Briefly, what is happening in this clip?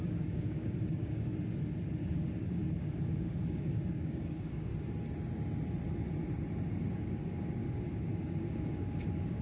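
Jet airliner cabin noise heard from a window seat: the steady low rumble of the engines and airflow, with a faint steady whine above it.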